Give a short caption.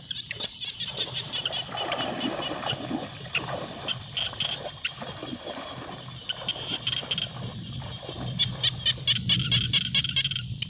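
Birds chirping in fast repeated trills, over the swishing and splashing of footsteps through rice plants and shallow paddy water.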